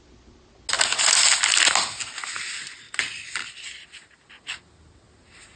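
Packaging crinkling and rustling for about a second and a half, then a few lighter crinkles and taps: small paper tea sachets being handled.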